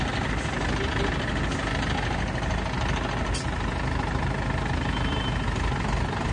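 Diesel engine of an ACE pick-and-carry mobile crane running steadily with a low rumble, heard at close range from the cab, with a single sharp click about three and a half seconds in.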